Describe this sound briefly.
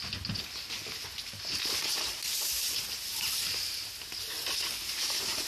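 Tarpaulin truck cover and a load of straw rustling as the cover is pulled back and handled.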